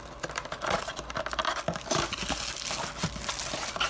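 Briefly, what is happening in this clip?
Handling noise from unboxing trading-card blaster boxes: cardboard boxes torn open and foil-wrapped card packs crinkling as they are pulled out and stacked, with scattered knocks on the table.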